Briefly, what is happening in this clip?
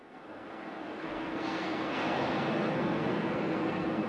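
Loud, dense shipyard work noise: heavy industrial machinery with a steady hum running through it and a few sharp knocks.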